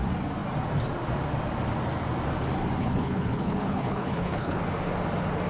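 Ares 640 snowplough working through deep snow: a steady heavy engine drone under a broad rush of snow, the engine note settling to a steadier pitch about four seconds in.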